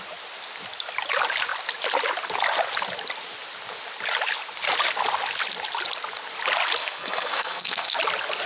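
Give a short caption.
Choppy water lapping and splashing against the hull of a moving Elie Sound 100 recreational kayak, with many small sharp splashes and drips from paddle strokes.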